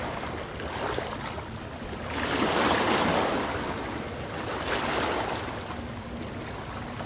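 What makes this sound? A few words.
water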